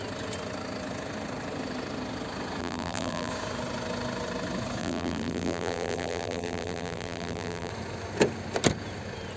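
Jaguar saloon's engine idling steadily, with two sharp knocks close together about eight and a half seconds in.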